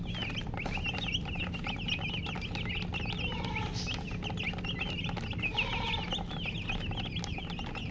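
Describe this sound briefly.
A group of chicks peeping constantly while they feed: a dense chorus of short, high, falling chirps, with an occasional lower cluck mixed in.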